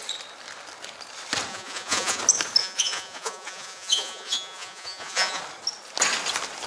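A basketball bouncing on a hardwood gym floor, with repeated sharp thuds, and sneakers giving short high squeaks as players cut and stop, echoing in a large hall.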